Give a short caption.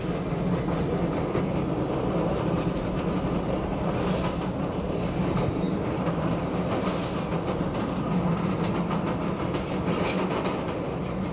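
Steady wheel and track noise inside a 1992 Morrison-Knudsen 3200-series CTA rapid-transit car running at speed on elevated track.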